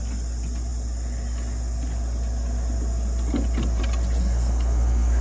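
A steady low hum that grows gradually louder, with a few faint knocks of footsteps on wooden steps and floor.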